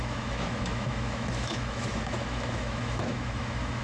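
A steady machine hum, like an extractor fan running, with a few light clinks and knocks of utensils on glassware, the loudest about three seconds in.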